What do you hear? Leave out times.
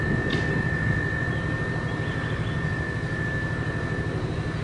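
TER ZGC regional multiple unit approaching the station.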